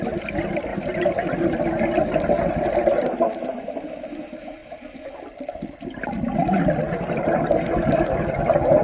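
Scuba regulator exhaust bubbles from a diver's exhalations, heard underwater at the camera, in two long bubbling swells with a quieter lull about halfway through. The sound cuts off abruptly near the end.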